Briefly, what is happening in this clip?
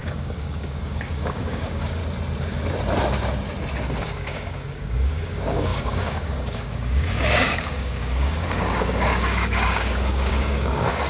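Land Rover Discovery 2 engine running at low revs as the truck crawls up a rock ledge, swelling briefly a few times as the throttle is blipped. A few short knocks stand out.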